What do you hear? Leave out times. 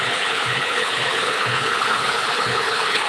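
Hand-held hair dryer with a diffuser attachment blowing on wet, curled hair.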